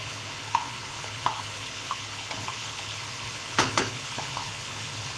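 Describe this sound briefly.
Chicken and cauliflower frying in oil in a pan, a steady sizzle, while a blended garlic-and-onion paste goes in. A few sharp taps and clicks come over it.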